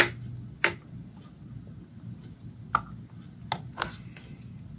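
A few faint, sharp clicks of plastic toy cookware being handled, a clear plastic cup knocking against a toy plastic frying pan; two clicks in the first second, then three more around three to four seconds in.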